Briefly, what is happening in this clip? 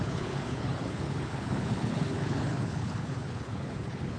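Steady rain, an even hiss with no break, with road traffic running underneath.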